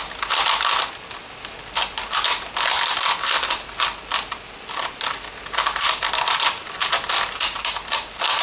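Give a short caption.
A 3x3 Rubik's-type cube turned fast during a timed speedsolve.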